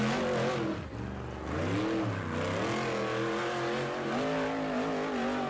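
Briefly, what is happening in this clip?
Single-seat UFO-chassis Ultra4 race car's engine revving hard in repeated bursts as it climbs a boulder section under load, its pitch climbing and dropping with each stab of throttle.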